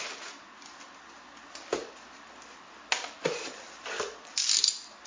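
Cardboard shipping box being cut open and its flaps pulled back: scattered sharp taps and scrapes of cardboard, with a short rasp about four and a half seconds in.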